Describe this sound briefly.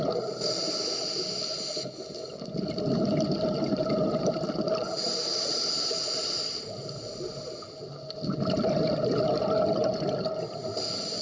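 Scuba diver's breathing through a regulator, heard from the filming diver: a high hiss on each inhale.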